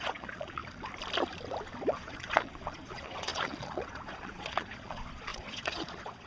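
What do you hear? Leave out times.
Kayak paddling: paddle blades dipping and splashing with water dripping off them in quick, irregular plinks, over a steady low rumble.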